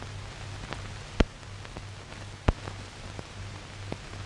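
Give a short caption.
Old film soundtrack noise: steady hiss and a low hum, broken by a handful of sharp pops and crackles.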